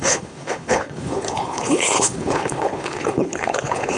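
Close-miked eating of spicy kimchi pasta: noodles slurped in from a fork and chewed, with short noisy breaths through the nose between mouthfuls. Two sharp clicks come a little after three seconds in.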